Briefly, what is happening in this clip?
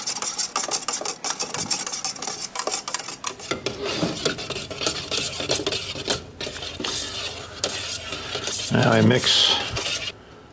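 A metal paint can being opened, with a few clicks and taps.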